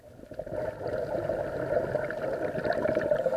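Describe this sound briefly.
Scuba diver breathing underwater through a regulator.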